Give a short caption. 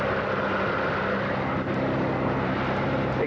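Motorboat engine running steadily while the boat is under way, a constant even hum.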